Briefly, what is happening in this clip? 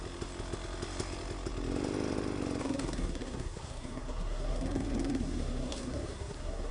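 Enduro dirt bike engine being ridden hard off-road, revving up and down over and over as the throttle is worked.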